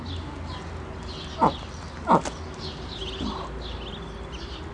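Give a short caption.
A brood of ducklings peeping constantly in a high, busy chorus while they feed.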